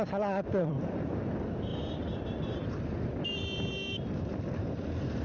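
Steady wind and road noise from a motorcycle riding at speed. A faint, stuttering high-pitched horn beep comes about one and a half seconds in, and a louder, short, high-pitched horn blast follows about three seconds in.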